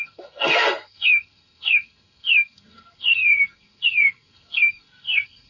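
A man whistling an imitation of a bird call: a run of short whistled notes, each falling in pitch, just under two a second. One louder, harsher call comes about half a second in.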